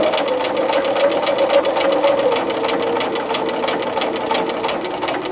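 Bernina electric sewing machine running at a steady speed, stitching a strip of Velcro down onto fabric, its motor hum carrying a fast even patter of needle strokes. The motor's pitch drops slightly about halfway through.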